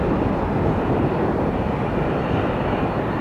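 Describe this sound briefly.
Jet engine noise from a Boeing 737-700's two CFM56-7B turbofans at takeoff power as the airliner lifts off and climbs away; the sound stays loud, dipping slightly and swelling again.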